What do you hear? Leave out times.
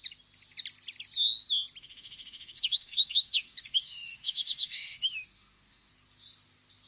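Common linnet singing.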